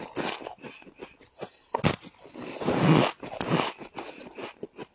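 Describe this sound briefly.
Freezer frost being bitten and chewed close to the microphone: soft, squeaky crunching in uneven stretches.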